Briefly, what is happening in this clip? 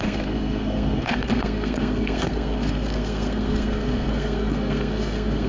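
A steady low mechanical hum.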